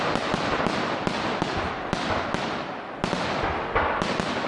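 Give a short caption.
Japanese starmine fireworks barrage.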